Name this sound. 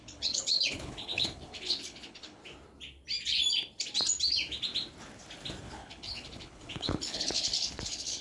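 goldfinch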